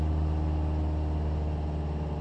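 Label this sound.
aircraft engine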